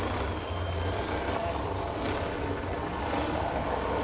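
Steady low rumble of the burnout car's supercharged V8 running at a standstill, with crowd cheering and applause over it that swells and fades a few times.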